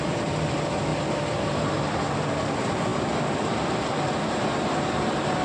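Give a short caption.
Machinery of a soya chunk production plant running: a steady, loud mechanical drone with a faint steady whine, no starts or stops.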